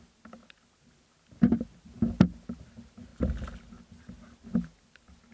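A tope thrashing on a kayak: a run of irregular thumps and knocks against the hull with splashing, starting about one and a half seconds in.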